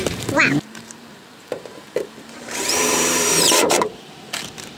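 A sharp knock, then a cordless drill runs for about a second, driving a screw into a metal chimney support box; its high whine falls away as the trigger is released.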